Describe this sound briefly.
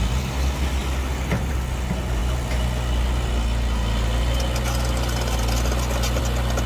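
Diesel engine of heavy earthmoving equipment running steadily.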